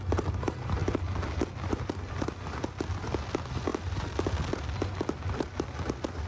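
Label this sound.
fireworks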